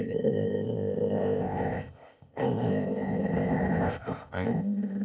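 English bull terrier growling low in three long, drawn-out growls with short breaks between them. She is still worked up and on guard.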